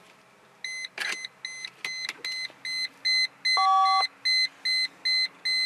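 Mercedes-Benz W210 E320 dashboard warning beeper sounding a short high beep about three times a second as the ignition is switched on, with one louder, lower two-note chime from the instrument cluster about three and a half seconds in. A few clicks come early on, and a faint steady hum sets in partway through.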